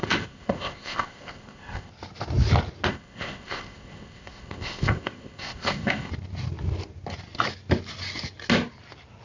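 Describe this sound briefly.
Hands kneading soft whole-wheat dough in a metal bowl: faint, irregular squishing and pressing sounds with sharp clicks and knocks now and then as hand and dough hit the bowl.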